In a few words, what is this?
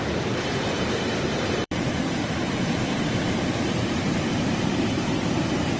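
river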